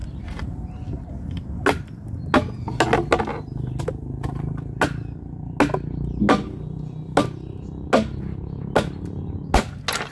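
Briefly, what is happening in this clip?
Machete chopping and splitting bamboo.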